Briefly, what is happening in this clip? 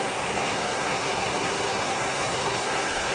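Freight train of hopper wagons passing on the rails.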